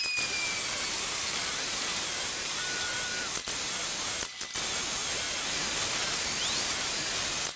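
Greenworks electric pressure washer spraying a jet of water onto a truck's cab: a steady hiss that cuts out for a moment three times.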